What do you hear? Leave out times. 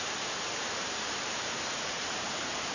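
Storm-swollen creek in full flood, its fast current rushing loudly and steadily.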